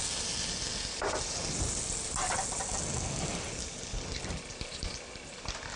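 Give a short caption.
Minced garlic sizzling in a hot frying pan as it is spooned in from a jar, with a few sharp clicks of the spoon.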